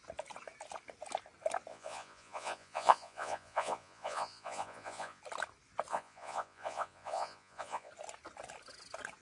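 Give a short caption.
A Tibetan mastiff lapping and slurping a milky liquid from a plastic bowl.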